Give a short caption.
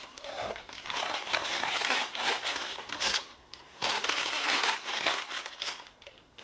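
Crumpled packing paper being pulled out of a cardboard shipping box, crinkling and rustling in irregular bursts with a couple of short pauses.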